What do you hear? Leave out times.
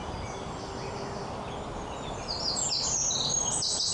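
Outdoor nature ambience recorded through a Sennheiser MKE 600 shotgun microphone plugged straight into a camera. Small birds call faintly over a steady background hiss. A songbird sings loud bursts of fast, high repeated notes.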